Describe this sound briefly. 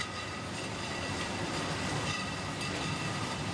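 WA Flex 514 bottle case-packing line running: conveyors and packing mechanisms keep up a steady hum with continuous rattling and clatter as liquor bottles are fed in and boxed.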